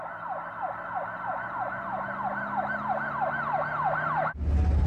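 A siren sounding in rapid falling sweeps, about three a second, slowly growing louder. About four and a half seconds in it cuts off abruptly and a low rumble takes over.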